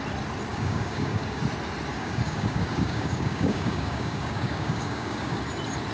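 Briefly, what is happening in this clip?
Heavy diesel machinery and dump trucks working an earthmoving site: a steady low rumble with a few short thumps.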